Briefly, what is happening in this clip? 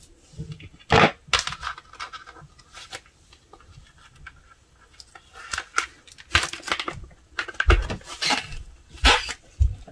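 Cardboard and plastic-sleeve packaging being opened by hand. A few faint clicks come first.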